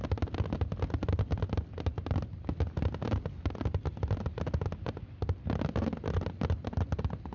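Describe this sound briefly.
Aerial fireworks barrage: shells bursting in rapid, unbroken succession with dense crackling and a low booming rumble.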